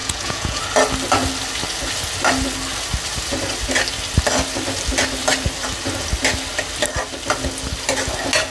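Sliced onions sizzling in hot oil, butter and ghee in a metal kadai, with a steel spoon scraping and clinking against the pan in irregular strokes as they are stirred. The onions are being lightly fried, still pale.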